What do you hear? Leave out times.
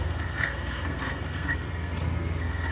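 Metal spatula scraping and tapping on an iron tawa as a paratha is turned.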